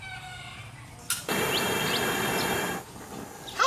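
Portable gas stove being lit: a click, then a steady rush of burning gas for about a second and a half that stops abruptly. A few bird chirps sound over it.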